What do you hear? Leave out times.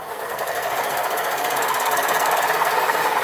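Overlocker (serger) stitching a long seam on jacket fabric.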